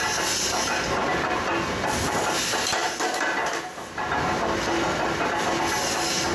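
Loud, steady factory machinery noise, with hiss and a busy run of clattering knocks.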